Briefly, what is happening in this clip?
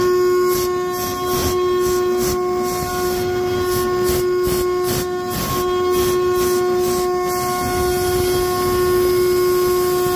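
CNC router spindle whining steadily at about 18,000 rpm while a carbide end mill takes a heavy adaptive roughing cut in aluminium, over a constant hiss of the air blast at the tool.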